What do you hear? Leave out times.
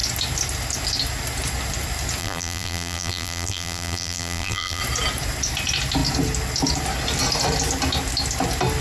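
Brinjal strips deep-frying in oil in a black enamel pan, a steady crackling sizzle. Over it come sharp knocks and scrapes of a metal slotted spoon against the pan as the fried pieces are lifted out.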